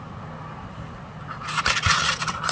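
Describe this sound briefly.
Pages of a hardback book being turned by hand.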